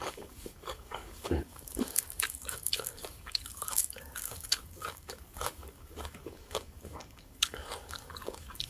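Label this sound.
chewing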